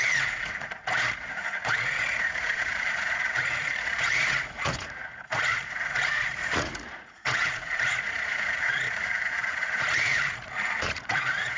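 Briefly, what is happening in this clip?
Turnigy 1/16 brushless 4WD mini rally car driving on a hard floor, heard from a camera mounted on the car: a steady high whine from the brushless motor and drivetrain that rises briefly with each burst of throttle, broken by sharp clicks.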